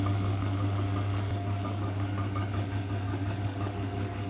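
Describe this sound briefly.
Electric meat grinder running with a steady low hum while it pushes ice cream through its cutting plate.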